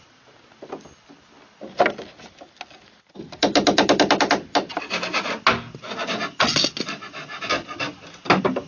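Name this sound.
wood boards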